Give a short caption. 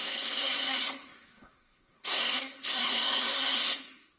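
Cordless drill spinning a wire brush on a long rod inside a Dana 44 rear axle tube.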